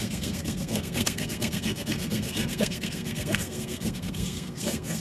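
Oil pastel scrubbed hard and fast up and down across paper: a faint, rapid back-and-forth scratching.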